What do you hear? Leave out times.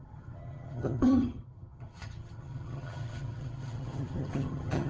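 Passenger lift travelling with a steady low hum.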